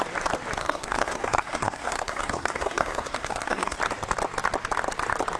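Crowd applauding: many hands clapping at a steady level.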